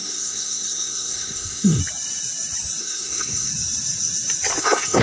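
Steady high-pitched drone of insects over a quiet riverbank, with a few faint clicks. Near the end, a sudden loud rush of noise cuts in and drowns it out.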